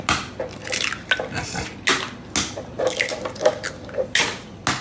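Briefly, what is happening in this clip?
Eggs being cracked one after another into a ceramic dish: a long run of sharp shell cracks and crunching as shells are broken open.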